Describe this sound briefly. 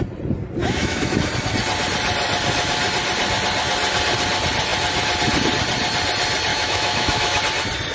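Einhell cordless drill running as it bores a hole into a thin wooden stick: a steady motor whine over the bit cutting wood.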